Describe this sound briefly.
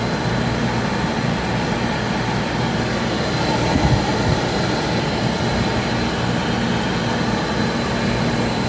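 GE window air conditioner running with a steady hum.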